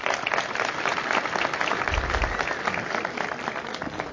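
Crowd applauding, many hands clapping at once, faint, thinning out near the end.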